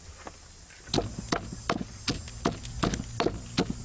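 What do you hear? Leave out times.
Wooden pestle pounding chilies and garlic in a stone mortar.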